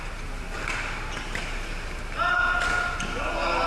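Badminton rally: rackets striking the shuttlecock in sharp, echoing cracks, the loudest about two and a half seconds in. Then long, high-pitched squeaks of court shoes on the sports-hall floor as players lunge and slide.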